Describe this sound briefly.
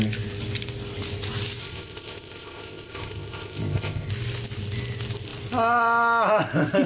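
A person's voice making drawn-out 'ah ah' sounds.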